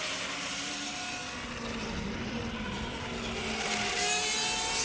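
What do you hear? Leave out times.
Electric minibikes' motors whining, several at once, the pitch gliding up and down as they accelerate and slow through the corners.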